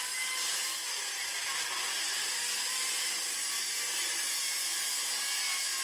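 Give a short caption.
Skilsaw worm-drive circular saw, its wood blade mounted backwards, cutting through corrugated sheet-metal roofing: a loud, steady, horrible grinding shriek through the whole cut.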